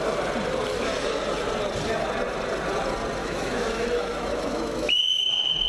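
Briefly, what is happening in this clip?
Spectators' voices and shouts during a wrestling bout.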